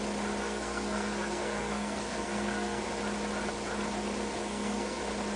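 A steady low hum with a faint hiss underneath; no distinct events.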